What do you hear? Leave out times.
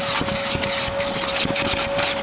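Shop vacuum running with a steady motor whine and a hiss of suction as its hose is worked over a car seat.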